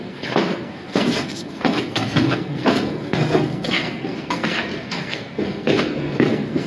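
Footsteps going down concrete stairs, about two steps a second.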